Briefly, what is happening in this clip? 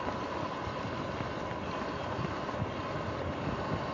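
Electric dirt bike riding along a dirt trail: a steady electric motor whine that drifts slightly in pitch with speed, over tyre rumble on the track and wind on the microphone.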